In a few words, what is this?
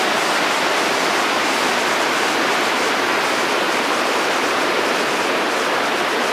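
river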